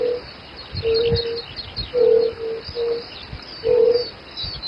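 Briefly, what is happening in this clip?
Chorus of fire-bellied toads calling from the pond.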